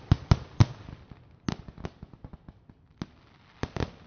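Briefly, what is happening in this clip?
Aerial fireworks finale.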